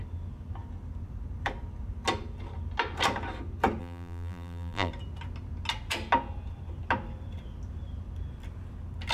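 Steel brake shoes and their springs clinking and clicking against the backing plate as a tractor drum-brake shoe assembly is spread apart and worked into place by hand. The clicks are irregular, some with a short metallic ring, over a steady low hum.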